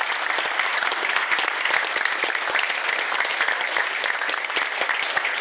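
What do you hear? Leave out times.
Applause: a roomful of people clapping their hands.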